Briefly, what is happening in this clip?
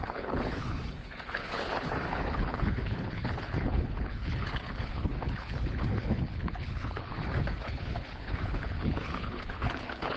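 Mountain bike riding fast down a rocky dirt singletrack. The tyres crunch over gravel and loose stones, and the bike knocks and rattles constantly, over a low rumble of wind on the microphone.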